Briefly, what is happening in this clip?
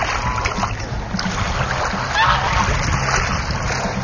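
Water splashing and rushing against a boat, over a steady low hum, with faint voices now and then.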